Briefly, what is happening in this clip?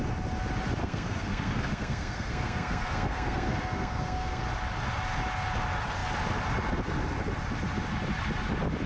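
Wind buffeting the microphone over the steady drone of a Gleaner S77 combine harvesting corn across the field, its machine whine swelling and fading as it works.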